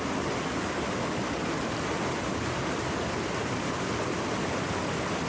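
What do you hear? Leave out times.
Steady rush of a flowing stream.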